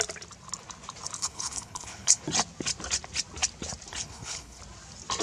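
A spoon clicking and scraping against a metal mixing bowl while stirring flour and seasoning into batter, in quick uneven taps that come thickest in the middle.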